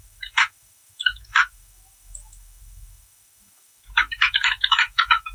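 Two single computer keyboard or mouse clicks about a second apart, then a quick run of keystrokes starting about four seconds in as a word is typed.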